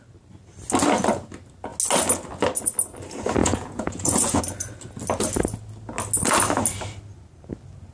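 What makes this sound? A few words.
cat toy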